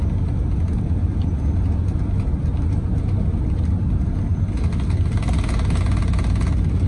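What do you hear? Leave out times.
Cabin noise of an Airbus A380 during takeoff and initial climb: a loud, steady deep rumble of its four Engine Alliance GP7200 turbofans at takeoff power, with a few brief louder rushes of noise.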